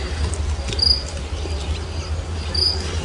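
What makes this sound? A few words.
cricket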